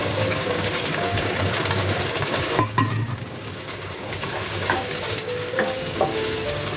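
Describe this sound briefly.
Garlic sizzling in oil in a nonstick wok while a wooden spatula stirs it, with a few sharp knocks of the spatula against the pan.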